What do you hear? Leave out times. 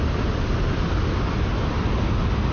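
Steady rush of a waterfall plunging into its pool, with water cascading over rocks below it.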